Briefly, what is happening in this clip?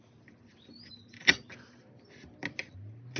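Wood chisel paring waste from a drilled mortise in hardwood by hand: a few sharp clicks and faint scraping.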